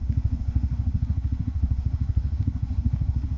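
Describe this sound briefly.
ATV engine idling close by, a steady low, rapid pulsing.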